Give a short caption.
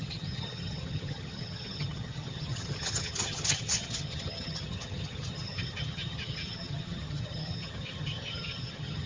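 Insects calling in a wetland.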